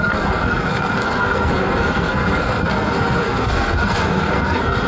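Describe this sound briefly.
A vehicle running steadily along a paved road, with engine and road noise.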